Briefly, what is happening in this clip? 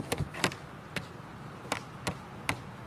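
Irregular sharp clicks and taps from a training clicker and a dog's paws knocking on a hard plastic paddling pool during clicker training. A few come early.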